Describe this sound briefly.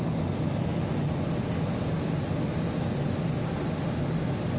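Steady engine and airflow noise of an Airbus A320-214 with CFM56 turbofans, heard inside the passenger cabin on final approach.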